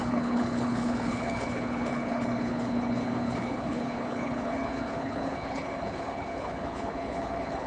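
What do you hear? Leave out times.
Selmi chocolate enrober running.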